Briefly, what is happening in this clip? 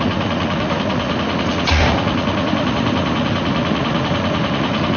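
Grundig GWM4762 front-loading washing machine in its intermediate spin: the drum motor runs at a steady speed with a constant hum and a steady high whine.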